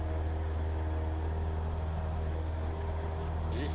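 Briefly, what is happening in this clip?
Cessna 172's piston engine and propeller droning steadily at climb power, heard inside the cabin.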